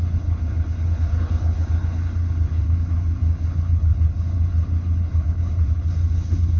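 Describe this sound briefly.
Pickup truck engine and road noise heard from inside the cab: a steady low rumble.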